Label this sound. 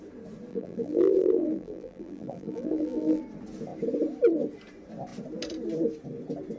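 pigeon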